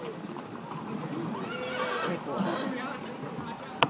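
A horse's hooves clip-clopping on an asphalt road as it walks, with a horse whinnying about two seconds in.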